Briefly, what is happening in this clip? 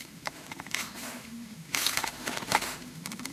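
Solder melting on a circuit-board pad under a hot soldering iron, its flux crackling and spitting in faint, irregular small clicks.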